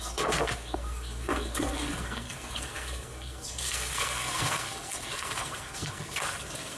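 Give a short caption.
Water scooped and poured over meat pieces in a metal basin, splashing, with a few sharp knocks of the basin and scoop against the table.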